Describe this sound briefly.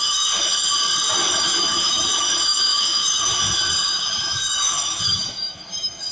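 A bell ringing continuously with a bright, metallic tone of several steady high pitches.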